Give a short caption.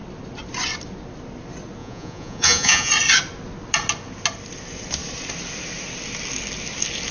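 Tortillas sizzling in a hot stainless steel skillet.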